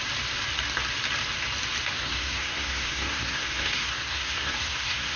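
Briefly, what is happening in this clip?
Chicken pieces sizzling steadily in a frying pan.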